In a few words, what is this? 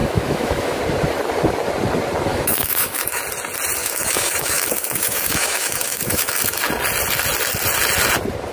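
welding arc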